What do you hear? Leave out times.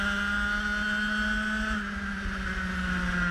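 Racing kart engine heard close from the kart itself, its pitch rising on the straights and dropping into the corners several times.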